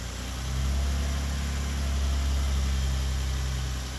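Nissan Maxima's 3.5-litre V6 engine idling steadily under the open hood; the hum swells a little about a second in and eases off near the end.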